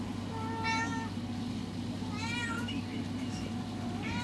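Domestic cat meowing three times, each meow short and about a second and a half apart, over a steady low hum.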